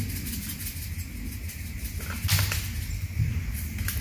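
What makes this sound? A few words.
clicks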